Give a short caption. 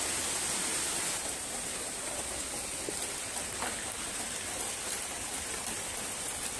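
Steady rain falling, with scattered close drop ticks over an even hiss.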